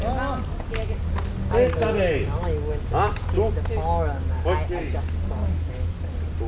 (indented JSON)
{
  "title": "Rione X Campitelli, Roma, Włochy - Water seller",
  "date": "2015-06-30 14:48:00",
  "description": "Men sells bottled mineral water to the people who go out of the Forum Romanum",
  "latitude": "41.89",
  "longitude": "12.49",
  "altitude": "34",
  "timezone": "Europe/Rome"
}